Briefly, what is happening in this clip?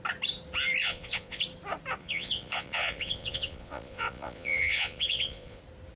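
Javan myna singing vigorously.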